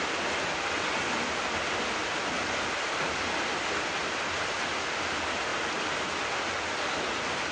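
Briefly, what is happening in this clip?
Steady rain falling on trees and leaf-littered ground, an even hiss with no breaks.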